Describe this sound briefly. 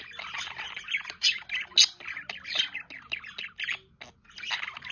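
Budgerigars chattering.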